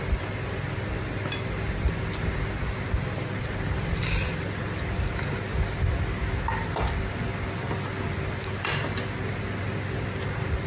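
Close-up eating sounds of a man eating fried fish with his hands: quiet chewing and sucking at the fish, with a few sharp clicks against the plate and a short hiss about four seconds in.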